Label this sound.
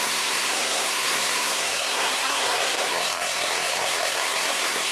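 reciprocating saw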